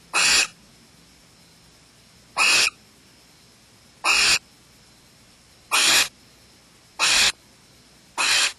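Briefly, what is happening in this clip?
Barn owls in a nest box giving harsh, hissing screech calls.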